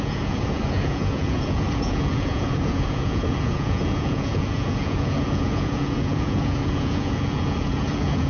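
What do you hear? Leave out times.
Electric train standing at a station: the car's onboard equipment hums steadily, with a low rumble and a couple of steady tones.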